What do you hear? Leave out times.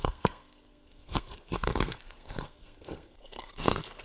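Teeth biting into chunks of hard freezer frost: a long run of sharp, crisp crunches, one bite after another at an uneven pace.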